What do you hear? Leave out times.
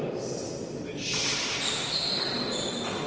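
Table tennis ball being hit back and forth, sharp clicks of the ball on the bats and the table, echoing in a large hall, with people talking in the background.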